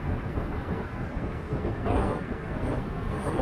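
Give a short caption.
Road and engine noise of a car driving, picked up by its dash cam, with a few short knocks.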